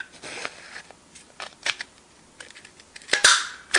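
A paper corner punch pressed once, giving a loud sharp snap as it cuts a corner from a scrap of memo paper, a little before the end. Light clicks and paper handling come before it.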